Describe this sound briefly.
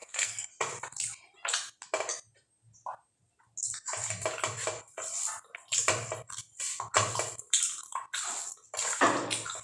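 Eating rice by hand.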